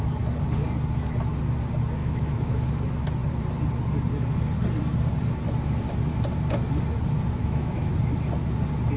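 Steady low mechanical hum with a few faint metallic clicks of a wrench working on the brake hose fitting.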